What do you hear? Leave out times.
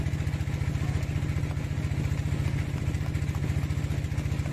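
Band sawmill running steadily with its blade in a large log, a loud continuous machine hum.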